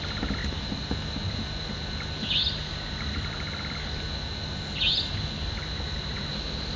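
Savanna (Franklin's) nightjar giving three sharp, high single calls about two and a half seconds apart. Behind them runs a steady high-pitched chirring of crickets.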